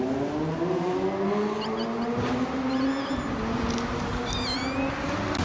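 A small kitten meowing: a few short, high-pitched calls, the last one near the end the clearest. A steady low engine hum runs underneath.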